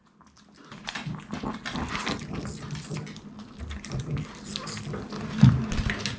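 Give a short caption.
Maltese dogs chewing and smacking on pieces of sweet potato taken from a hand: a dense run of irregular wet smacks and clicks.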